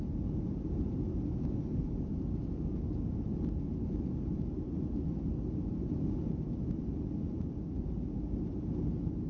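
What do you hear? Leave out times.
Steady low roar inside the cabin of a Boeing 737-500 during its climb: the CFM56-3 turbofan engines and the rush of air along the fuselage, heard from a seat over the wing.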